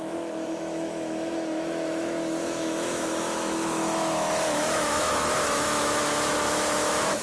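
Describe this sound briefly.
Diesel pickup truck's engine at full throttle, pulling a sled.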